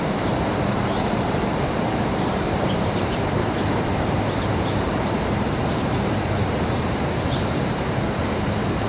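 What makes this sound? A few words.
rain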